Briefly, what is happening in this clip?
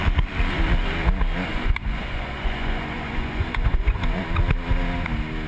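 Dirt bike engine revving up and down through the gears while riding over rough ground, heard from the rider's helmet.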